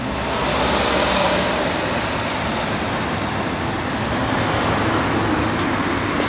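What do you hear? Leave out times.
A motor vehicle running.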